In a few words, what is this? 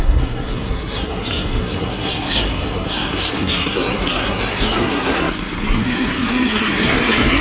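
bird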